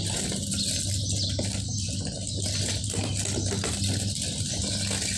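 Plastic bags and food containers being handled, with light rustling and a few short clicks a little past the middle, over a low steady hum.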